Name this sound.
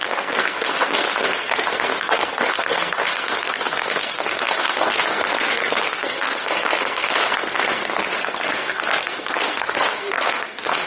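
applause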